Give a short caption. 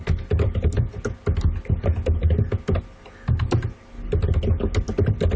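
Typing on a computer keyboard: a fast, uneven run of key clicks.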